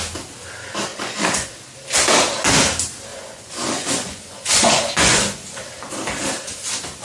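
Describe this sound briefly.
Sneakered feet landing on the floor during jump squats.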